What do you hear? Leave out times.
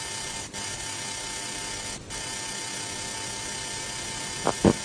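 Steady tape hiss with a faint constant hum tone from an old analogue videotape recording of a TV broadcast, dropping out for an instant a few times.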